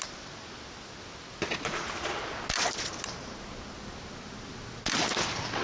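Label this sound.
rifle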